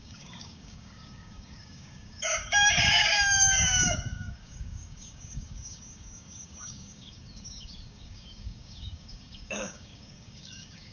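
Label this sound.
rooster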